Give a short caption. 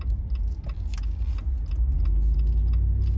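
Jeep Wrangler driving: a steady, loud low engine and road rumble.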